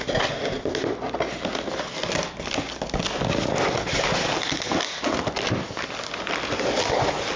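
Clear plastic packaging bag crinkling and crackling as hands press and shift it inside a cardboard box, with many small sharp crackles throughout.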